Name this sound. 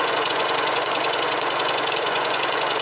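lawnmower engine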